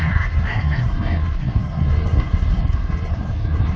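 A steady low rumble of outdoor background noise, with faint short higher-pitched sounds in the first second or so.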